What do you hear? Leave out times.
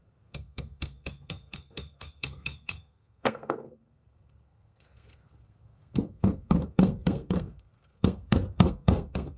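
Rapid hammer and mallet blows on a silver strip over a metal hatchet stake, folding its edge over a silver wire.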